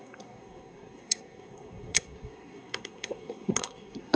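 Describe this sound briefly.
Scattered small clicks and taps from handling fishing gear, irregular, over a faint steady background hiss.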